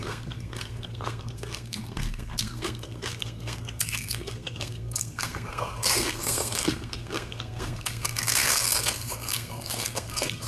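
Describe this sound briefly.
Close-miked eating of pani puri.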